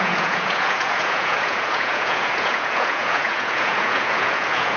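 A large concert audience applauding steadily: dense, even clapping.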